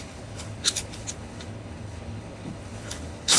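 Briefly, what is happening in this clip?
Stainless steel wire drain rack clicking and clinking as it is handled against a steel work table: a string of sharp single clicks.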